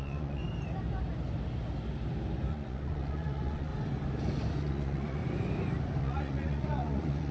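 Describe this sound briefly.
Street traffic running steadily, with vehicle horns tooting now and then and people's voices in the street.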